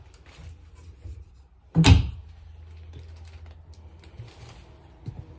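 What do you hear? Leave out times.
Wardrobe cabinet doors in an RV bedroom being opened and shut.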